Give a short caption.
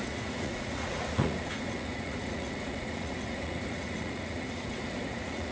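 Potter's wheel motor running with a steady hum as the wheel spins.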